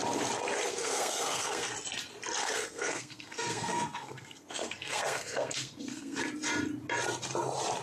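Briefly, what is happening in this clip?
A spatula stirring thick chicken curry with cream in an aluminium pot.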